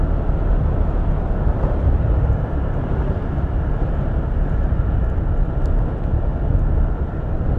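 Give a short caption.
Motorcycle riding along, heard from the rider's own microphone: steady engine and road noise over a low rumble.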